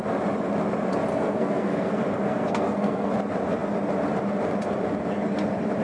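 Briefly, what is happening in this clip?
Cabin noise of a high-wing propeller airliner moving along the runway: a loud, steady drone of engines and propellers with a constant pitch.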